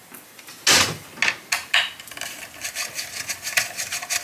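Small steel screws being backed out of an aluminium power-supply housing with a hand Phillips screwdriver, with loose screws clinking. There are several sharp metallic clicks in the first two seconds, the loudest about a second in, then a run of light ticks and scraping from the turning screwdriver.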